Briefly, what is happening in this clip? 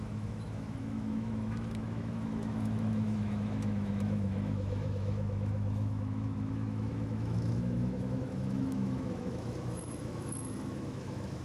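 Supercar engines running at low speed as the cars pull out one after another.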